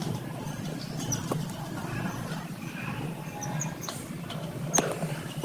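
Young chicks giving scattered faint, short high peeps, with a single loud thump near the end.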